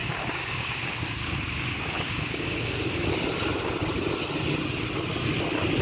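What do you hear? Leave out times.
Motorcycle engine running steadily on the move through city traffic, mixed with wind noise and the hiss of tyres on a rain-wet road.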